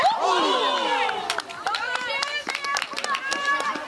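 Female players shouting calls across a football pitch, several high, raised voices overlapping. From about one and a half seconds in, a quick run of sharp claps or knocks joins the shouting.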